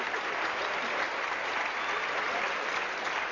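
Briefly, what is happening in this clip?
Audience applauding.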